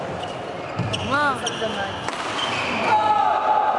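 A badminton doubles rally on an indoor court: sharp racket strikes on the shuttlecock and shoes squeaking on the court floor, with voices in the hall.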